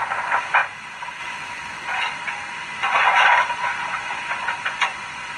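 Hornby 9F model steam locomotive's DCC sound decoder playing standing-loco sounds through a small speaker in the tender: irregular short hisses and sharp clanks, the loudest a burst of hiss a little after two and a half seconds in.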